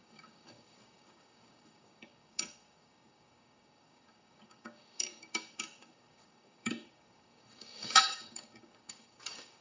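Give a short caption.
Hand tools and steel hardware clicking and clinking against a metal bracket as an AirDog lift pump is bolted onto it, in scattered irregular knocks with quiet gaps.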